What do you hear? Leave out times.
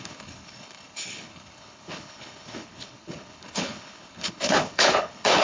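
Stones and rubble being picked up and handled on a dirt floor.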